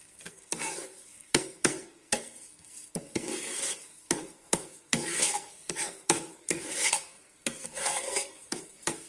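Metal spoon stirring cooked rice in a metal pot: soft scraping through the rice, broken by about a dozen irregular clinks as the spoon knocks against the pot's side.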